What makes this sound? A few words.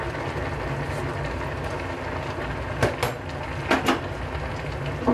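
gas stove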